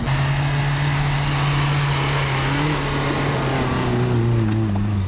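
Mitsubishi Pajero iO's engine running hard under heavy load while climbing a slope of deep dry sand, its pitch slowly falling over several seconds as the revs sag.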